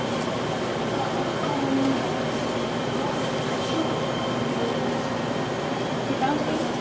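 Steady machine hum with a faint, constant high whine, typical of commercial kitchen equipment or ventilation, with faint indistinct voices in the background.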